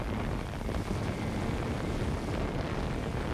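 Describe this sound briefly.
Loud, gusty rumble of wind buffeting the microphone.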